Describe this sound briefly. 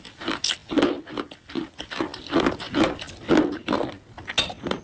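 Close-up crunching and chewing of pieces of baked clay pot.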